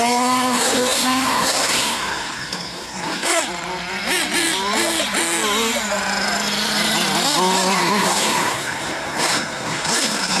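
Kyosho Inferno NEO ST 3.0 RC truggy's small nitro engine running hard, its pitch held high for about two seconds, then dropping and rising repeatedly as the throttle is worked on and off, climbing again near the end.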